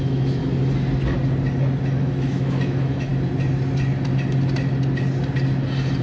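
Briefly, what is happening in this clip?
Room tone in a large hall: a steady low hum, with scattered faint clicks and knocks as a jazz band waits to start.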